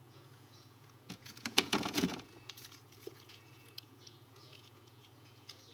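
Things being shifted and handled in an open refrigerator: a short burst of rattling and knocking about one and a half seconds in, with a few small clicks after, over a steady low hum.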